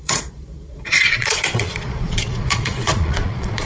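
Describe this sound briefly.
Plastic top shell of a DJI Mavic Air drone being pressed onto its body by hand: two sharp clicks.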